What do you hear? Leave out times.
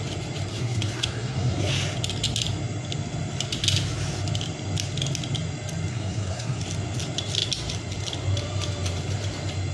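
Pizza cutter wheel rolling through a pizza's crust and across a wooden board: short, irregular crunching and scraping strokes over a steady low hum.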